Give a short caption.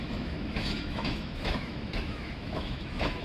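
Passenger train running on the line, its wheels clacking over rail joints in a dense, irregular stream of clicks over steady rolling noise.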